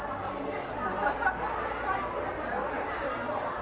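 Indistinct chatter of many people talking at once in a crowded hall, with no single voice standing out, and a couple of brief knocks a little over a second in.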